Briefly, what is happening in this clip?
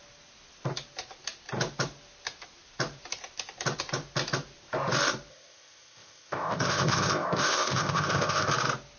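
Teletype Model 43 teleprinter printing incoming text.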